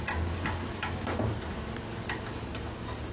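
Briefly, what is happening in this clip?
Scattered light metallic clicks and ticks as a hand driver turns the oil pump's mounting screws on an Ironhead Sportster engine case. The clicks are irregular.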